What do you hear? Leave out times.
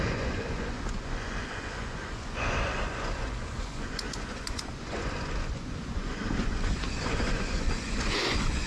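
Mountain bike riding a dirt trail, heard from a bike-mounted camera: a steady rumble of tyres and bike rattle mixed with wind on the microphone.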